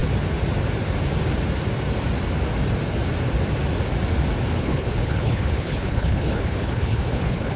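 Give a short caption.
A fast-flowing river rushing over white-water rapids, a steady, unbroken sound of water.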